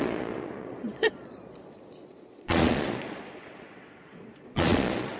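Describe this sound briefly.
Fully automatic AR-15 pistol firing: one shot.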